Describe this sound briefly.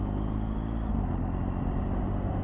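BMW R 1200 GS Adventure's boxer-twin engine and wind noise on the move.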